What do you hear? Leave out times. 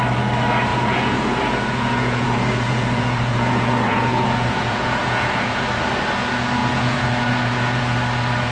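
A steady low hum under a faint hiss.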